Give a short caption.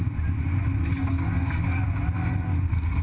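Racing car's engine heard from inside the cabin, running hard at high revs.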